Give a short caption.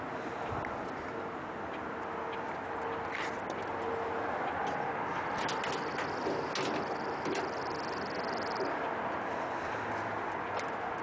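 Steel cab door of a 1942 Chevrolet military truck being opened and handled: scattered metallic clicks and knocks.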